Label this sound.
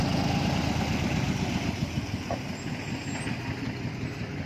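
vehicle engine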